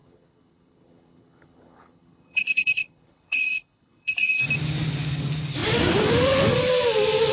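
A 5-inch FPV quadcopter beeps: four quick high beeps, then a longer one and a short one. Its motors then spin up to a steady low idle hum, and near the end the throttle comes up into a louder propeller whine that rises and wavers in pitch.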